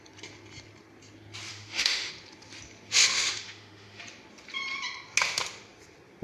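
A cat meows about four and a half seconds in, a short call falling slightly in pitch. Before it come two short hissy noises, and near the end a dull thump.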